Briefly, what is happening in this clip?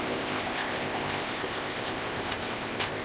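Steady high-pitched drone of insects over a faint, even hiss of outdoor air.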